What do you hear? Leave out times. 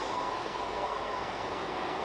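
A Shinkansen train pulling out of the platform and running past, a loud steady rush of wheel and running noise.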